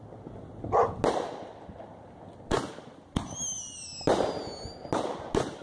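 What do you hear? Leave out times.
Aerial fireworks bursting.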